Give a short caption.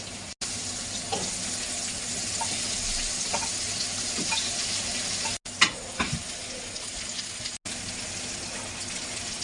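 Onions and vegetables sizzling as they fry in hot oil in a frying pan, a steady hiss with light scrapes of tongs stirring them. The hiss drops out briefly several times.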